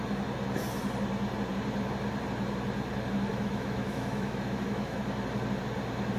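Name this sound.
machine hum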